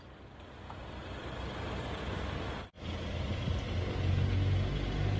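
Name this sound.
car tyre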